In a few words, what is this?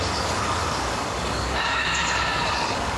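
breathing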